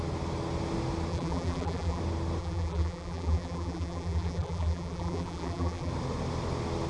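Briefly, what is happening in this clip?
Piper Aztec's twin piston engines and propellers droning steadily, heard inside the cockpit during the approach to landing. A strong low hum runs under a steady engine note throughout.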